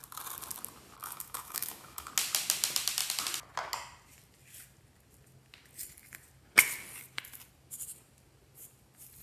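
Small plastic beads rattling out of a plastic container onto slime in a glass dish, a rapid dense patter lasting about a second, then one sharp plastic click and a few faint taps.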